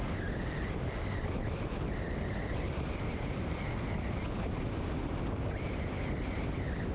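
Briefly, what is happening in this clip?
Motorcycle on the move: steady wind and road noise under a droning tone that wanders slowly up and down in pitch as the engine speed changes.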